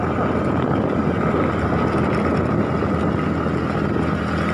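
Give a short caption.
Motorbike engine running steadily while riding, with wind buffeting the microphone.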